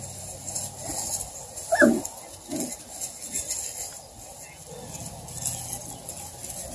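A six-week-old beagle puppy gives a short yelp about one and a half seconds in, dropping steeply in pitch, followed by a shorter, lower whine.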